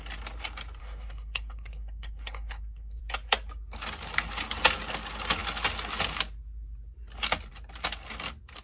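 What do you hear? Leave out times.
Hand-cranked Addi Express 22-needle circular knitting machine turning while the knitted rows are taken out, its plastic needles riding the cam track in a rapid clatter of clicks.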